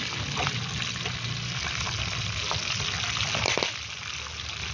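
Catfish deep-frying in a wok of hot oil: a steady sizzling hiss, with a quick cluster of loud pops about three and a half seconds in.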